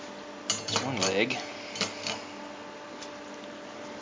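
A man's brief wordless murmur about a second in, with a few small sharp clicks around it and another click shortly after, over a steady low electrical hum.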